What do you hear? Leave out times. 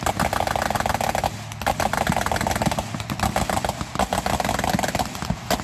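Rapid gunfire from blank-firing rifles and machine guns, crackling almost without a break, with a few brief pauses. A vehicle engine runs underneath.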